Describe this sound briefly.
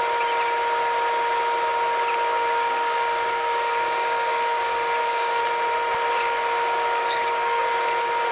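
Steady whine of a machine running, with faint scattered clicks and rustles as dough and a plastic bag are handled.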